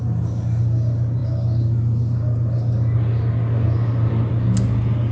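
A steady low hum runs throughout. Near the end comes one sharp snip of small scissors cutting a shoot of a Portulacaria afra (elephant bush) bonsai.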